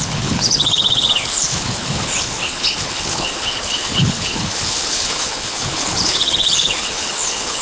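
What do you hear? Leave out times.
Forest ambience of birds and insects.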